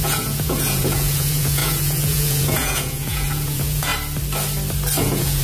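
Spiced bitter gourd pieces frying in oil in a pan, stirred with repeated scraping strokes at uneven intervals over a steady sizzle.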